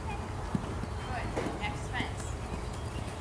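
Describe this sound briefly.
A horse's hooves beating on the dirt of a riding arena as it canters, over a steady low rumble.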